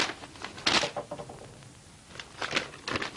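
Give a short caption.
Paper being handled, rustling and crackling in irregular bursts.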